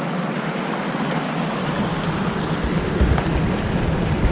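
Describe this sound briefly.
Steady rush of creek water running over rocks, with a low rumble coming and going underneath.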